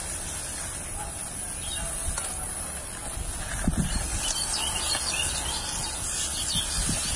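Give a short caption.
Steady wind rumble and hiss on the microphone.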